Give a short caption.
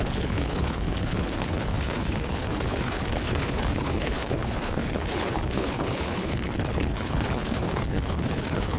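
Wind buffeting a microphone on the bow of a 29-foot big-block powerboat running at high speed through chop, a loud steady rush with the boat's engine and hull noise underneath.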